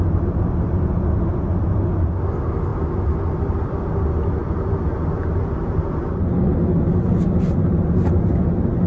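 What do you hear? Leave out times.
Steady in-flight cabin noise of a Boeing 777-300ER: the constant rush of airflow and engines.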